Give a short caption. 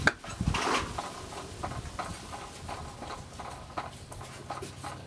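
Raw pork being rubbed and rinsed by hand in a plastic basin of water, with water sloshing and dripping.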